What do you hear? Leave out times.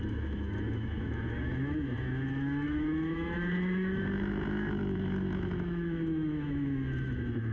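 Racing kart engine heard onboard at full race pace, its pitch climbing as it revs out along the straights and dropping back off into the corners, several times over.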